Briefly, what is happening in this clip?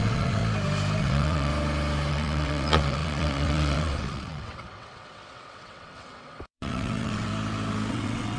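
Engine of a Weedoo amphibious weed harvester running steadily, its pitch shifting up and down as it works.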